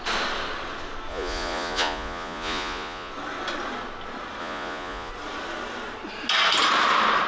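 Set of flat bench presses on a Smith machine: faint noises repeating roughly once a second with the reps, then a loud sudden noise lasting under a second near the end.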